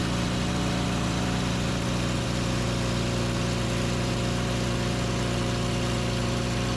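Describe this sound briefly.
Sawmill engine running steadily at a constant speed.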